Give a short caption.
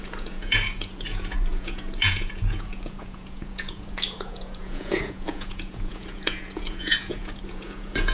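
Fork and knife clinking and scraping on a plate as the last bits of food are gathered up, with quiet chewing between.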